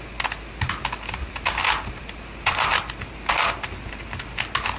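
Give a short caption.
Crazy 3x3 Plus Mars puzzle cube being turned by hand: quick runs of plastic clicking and clacking as its layers turn, broken by short pauses.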